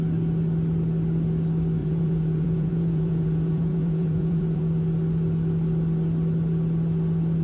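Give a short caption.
Boeing 737-700 cabin drone from its CFM56-7B turbofan engines, heard from inside the passenger cabin: a steady hum with one constant low tone, holding the same pitch and loudness throughout.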